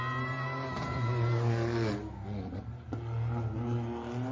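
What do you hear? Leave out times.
Car engine revving hard during a street race.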